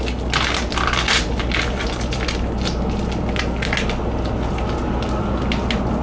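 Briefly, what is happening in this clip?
Plastic soft-tofu pouch crinkling as it is squeezed by hand to push the tofu out into a pot.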